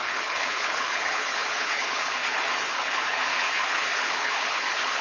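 Thick Malabar spinach and fish-head curry sizzling and bubbling steadily in a pan over a high flame as its gravy cooks down.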